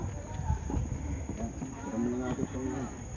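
Wind buffeting the action camera's microphone with a fluctuating rumble, with people's voices in the background; one voice is drawn out a little past one and a half seconds in.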